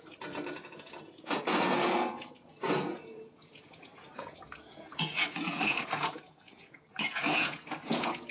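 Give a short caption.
Chicken curry bubbling and spluttering in a kadhai on the stove, with clinks and scrapes of cookware, in short irregular bursts separated by quiet gaps.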